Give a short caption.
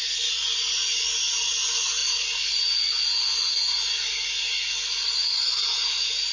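Electric kitchen mixer running steadily at full speed, a high-pitched motor whine with a faint steady hum underneath.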